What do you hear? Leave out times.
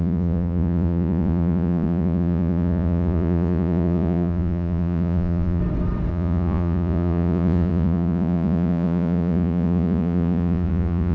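Volkswagen Golf 7 GTI TCR's turbocharged four-cylinder engine under hard acceleration. Its revs climb and drop repeatedly with gear changes and lifts for corners.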